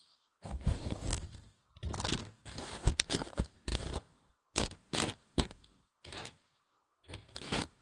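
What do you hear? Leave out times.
Mung beans stirred and scraped around inside a binaural microphone's silicone ear, heard very close up as crackling crunches.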